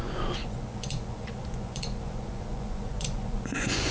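A few faint, isolated computer mouse clicks, about a second apart, over a low steady hum.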